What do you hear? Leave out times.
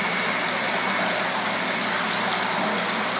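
Steady rush and splash of water from an indoor koi pond's jet and waterfall return pouring back into the pond.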